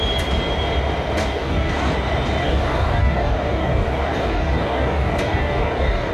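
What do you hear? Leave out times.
Diesel freight locomotives passing close by.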